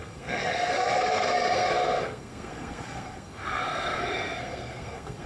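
A woman's faint, slow breathing: one long breath about half a second in lasting nearly two seconds, a second about three and a half seconds in, and a softer one near the end.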